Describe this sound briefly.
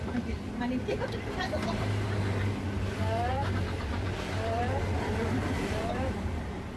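A motor engine running.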